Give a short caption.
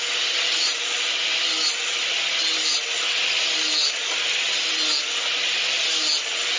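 Angle grinder running while its disc rubs over the cut edges of an aluminium tube to knock off the burrs.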